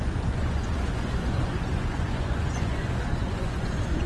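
Steady low rumbling background noise picked up by an outdoor security camera's microphone, with no distinct sound events.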